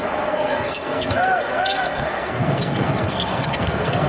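A basketball dribbled on a hardwood arena court during live play, with short sharp sounds scattered over the steady noise of the crowd in a large hall.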